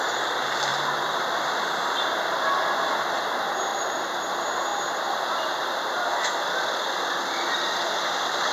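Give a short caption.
Steady outdoor city ambience: an even hiss of distant street traffic.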